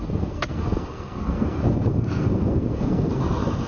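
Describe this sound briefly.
Wind buffeting a camera microphone on a moving e-bike, with tyre rumble from the paved path.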